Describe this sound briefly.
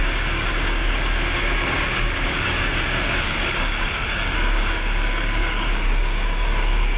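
Go-kart engine heard on board while lapping.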